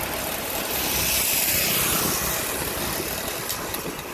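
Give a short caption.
Road traffic heard while moving along a city street: a steady rumble of engines and tyres.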